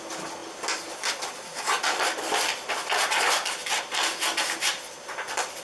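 Scissors cutting a sheet of paper into a rectangle: a run of irregular snips, with the paper rustling in the hands.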